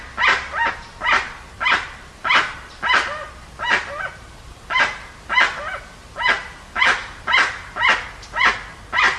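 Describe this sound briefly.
A jacu, a Penelope guan, calling over and over.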